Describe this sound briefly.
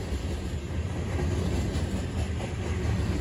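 Freight train cars (tank cars and covered hoppers) rolling past close by: a steady, loud rumble of steel wheels on the rails with clickety-clack over the rail joints.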